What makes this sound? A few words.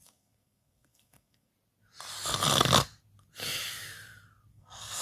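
human voice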